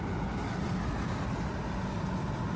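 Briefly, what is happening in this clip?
Steady low rumble of engine and tyre noise inside a Lada Vesta Cross's cabin while it drives along.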